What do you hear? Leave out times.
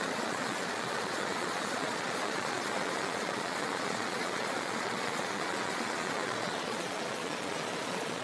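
Steady rush of fast-flowing river water, an even noise with no pauses.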